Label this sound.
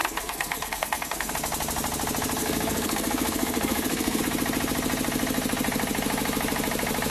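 diesel generator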